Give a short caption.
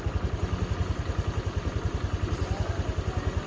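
Honda Vario 150 scooter's single-cylinder four-stroke engine idling with a steady, even, rapid pulse.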